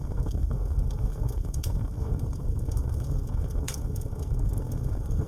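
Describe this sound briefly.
Wood fire burning in a fireplace: a steady low rumble of flames, with irregular sharp crackles and pops from the burning logs, a few of them louder than the rest.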